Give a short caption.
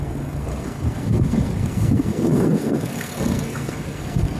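Street sounds in a narrow lane, with bicycles passing close by and a car coming up the lane.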